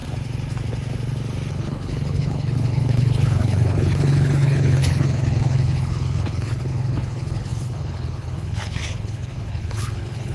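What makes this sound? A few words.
vehicle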